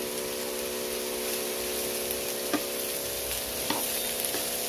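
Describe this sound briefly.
Boiled chickpeas sizzling in hot oil in a nonstick frying pan, stirred with a spatula that clicks and scrapes now and then.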